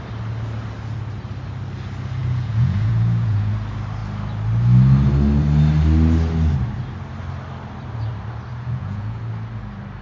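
Low engine hum of motor vehicles, swelling and rising then falling in pitch as a vehicle passes about four and a half seconds in, and again near the end.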